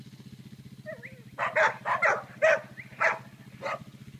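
A dog barking in a quick run of about seven sharp barks over a couple of seconds, over a steady low hum.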